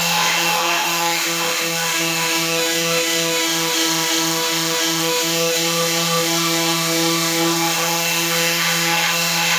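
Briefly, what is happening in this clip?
A 240-watt quarter-sheet orbital palm sander runs steadily on soft pine crate board with a constant motor hum.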